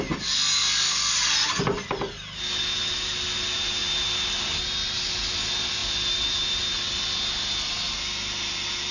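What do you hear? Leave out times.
Cordless circular saw cutting through a wooden board in two loud runs, with knocks between them.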